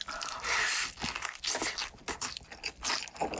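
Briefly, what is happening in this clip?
Close-miked bites and chewing of crispy fried chicken, the coating crackling and crunching in dense, irregular bursts with a few short pauses.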